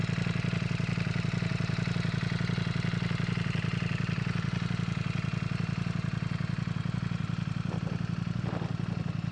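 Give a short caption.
Ducati Panigale V4's V4 engine running at a steady idle.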